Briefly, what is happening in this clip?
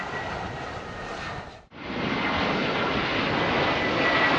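Airbus A320-232 jet airliner's IAE V2500 turbofan engines on landing approach: a steady loud rush with a thin whine that slowly falls in pitch.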